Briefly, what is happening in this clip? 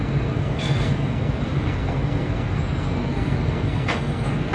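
Busy commercial kitchen: a steady drone of ventilation and cooking equipment, with scattered clinks and clatters of plates and cookware.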